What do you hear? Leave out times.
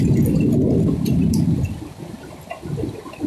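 Rain falling.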